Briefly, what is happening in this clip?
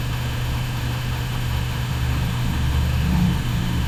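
Steady low background hum and hiss.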